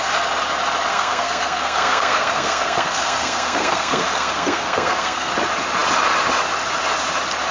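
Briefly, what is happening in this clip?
ARN460 combine harvester's engine idling steadily.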